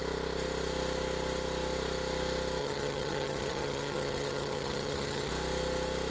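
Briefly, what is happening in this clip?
Small portable generator's engine running steadily under a 500-watt halogen light load.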